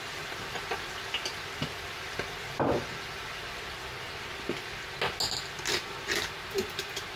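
Half-defrosted prawns sizzling in oil in a frying pan, a steady hiss with the water from the thaw. There is a single knock about two and a half seconds in and a few sharp clicks and clinks near the end.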